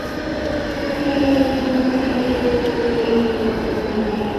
Sound effects > Vehicles
Tram 2025-10-27 klo 20.13.02
Sound recording of a tram approaching and decelerating. Recording done in Hervanta, Finland near the tram line. Sound recorded with OnePlus 13 phone. Sound was recorded to be used as data for a binary sound classifier (classifying between a tram and a car).
Public-transport, Tram, Finland